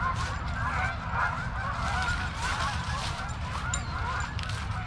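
A flock of Canada geese honking, many calls overlapping without a break.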